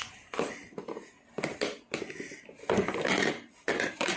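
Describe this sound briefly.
Hands handling small plastic toy-kitchen pieces.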